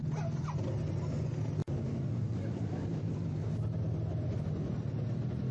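Motorcycle engine running steadily at low speed as a low hum, with road and wind noise. The sound drops out for an instant about one and a half seconds in.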